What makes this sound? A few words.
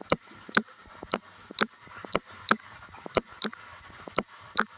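bathwater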